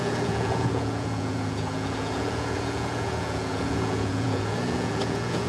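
Kawasaki Mule Pro-FXT side-by-side's three-cylinder gasoline engine running steadily at low speed while driving along a dirt trail, heard from inside the cab.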